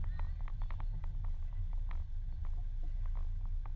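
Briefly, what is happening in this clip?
Steady low rumble of a small vehicle riding slowly over grass, with irregular rattling and clicking and the rush of air against the low-mounted camera's microphone.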